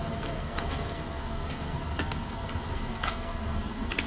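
Steady low rumble and hum of a passenger train standing at a station platform, with a few light clicks and knocks through it.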